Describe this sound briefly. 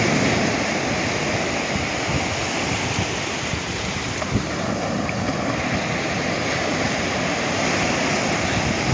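Small sea waves breaking and washing up over a sandy beach at the water's edge.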